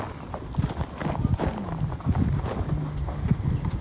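Footsteps crunching on gravel as short, irregular clicks, with chickens clucking faintly.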